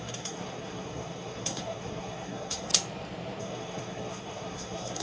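Small plastic and metal parts of a Beyblade Burst top clicking and tapping as they are fitted together by hand: a scatter of faint light clicks, with one sharper click about two and a half seconds in. A faint steady hum runs underneath.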